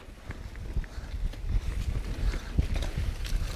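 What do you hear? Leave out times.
Wind buffeting the camera microphone over the rumble of mountain-bike tyres on a dirt trail at downhill speed, with sharp knocks and rattles as the bike hits bumps.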